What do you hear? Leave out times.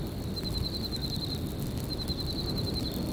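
Looped night ambience.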